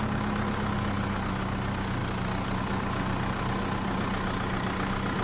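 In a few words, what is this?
toy motor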